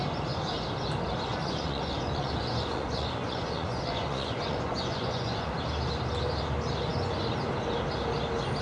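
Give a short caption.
Steady outdoor background noise: a low, even rumble with many short, high chirps or ticks scattered throughout.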